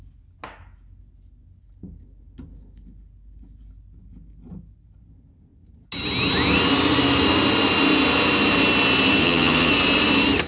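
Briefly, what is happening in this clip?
Cordless drill boring into a cast resin lure body to make holes for lead ballast weights.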